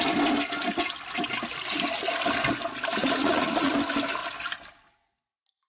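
Toilet flushing, a loud rush and gurgle of water over about five seconds, cut off abruptly into silence.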